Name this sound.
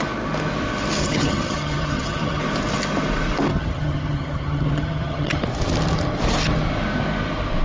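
electric fan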